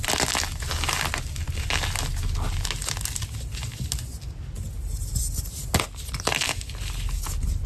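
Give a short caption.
Hands squeezing and crushing crumbled chalk chunks in a glass bowl: continual soft crunching and crumbling, broken by sharp cracks at irregular intervals as pieces snap.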